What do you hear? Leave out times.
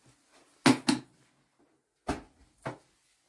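Thin flatbread dough being slapped and patted by hand onto a cloth-covered cushion: a series of irregular soft thumps and slaps, a few louder than the rest.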